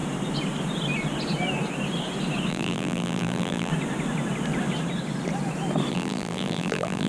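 Outdoor ambience of small birds chirping and calling over a steady hiss, with a few sharp clicks near the end.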